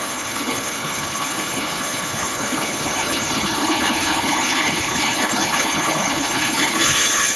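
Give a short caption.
Band saw of a pallet dismantling machine running steadily, with several louder spells of cutting as pallets are pushed through the blade, which saws the boards apart along the joints between the pallet's parts.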